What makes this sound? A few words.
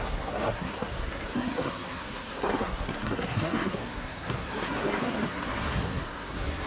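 kayak paddling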